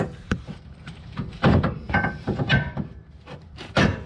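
Claw hammer striking steel suspension parts, driving out a lower control arm bolt. Half a dozen uneven, sharp metal-on-metal knocks, some with a brief ring.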